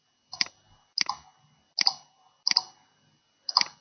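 Computer mouse clicking, about five faint sharp clicks spaced under a second apart, most of them heard as a quick double tick.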